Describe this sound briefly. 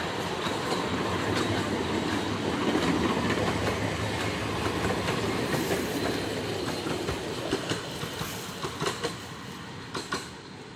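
A miniature 381 mm-gauge park railway train, hauled by a Krauss Liliput steam locomotive, passing close by.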